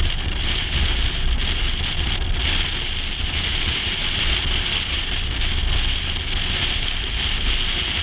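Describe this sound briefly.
Wind buffeting an action camera mounted outside a 1956 Mercedes-Benz 300 SL Gullwing driving at speed, with the car's road and engine noise beneath: a steady low rumble and hiss.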